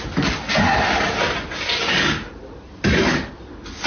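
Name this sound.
trowel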